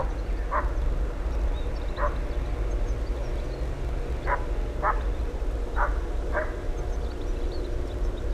in the countryside, Lithuania
just short stop documenting autumnal countryside